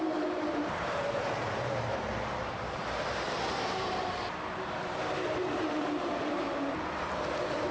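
Heavy lorries passing at motorway speed: eight-wheel tipper lorries go by one after another, with engine drone and tyre noise over continuous traffic.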